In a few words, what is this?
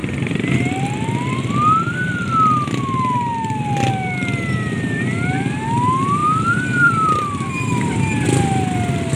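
siren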